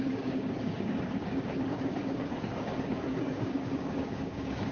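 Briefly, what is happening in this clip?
NSW 47 class diesel-electric locomotive 4703 passing at speed with a train of heritage passenger carriages.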